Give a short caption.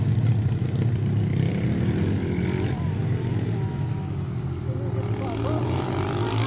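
Several small dirt-bike engines racing around a dirt flat track, their pitch rising and falling again and again as the riders throttle through the corners.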